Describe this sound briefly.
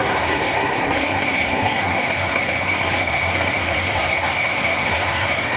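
Kenmore top-load washing machine in its spin cycle, running loud with a steady low hum and a high whine.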